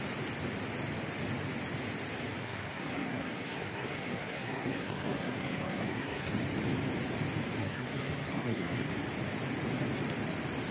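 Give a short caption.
Steady rain falling on a wet asphalt street and splashing into puddles.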